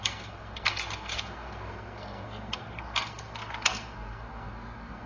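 Scattered metal clicks and clinks of bolt, nut and washer hardware being fitted by hand at the exhaust link-pipe bracket, a handful of sharp ticks at uneven intervals over a steady low hum.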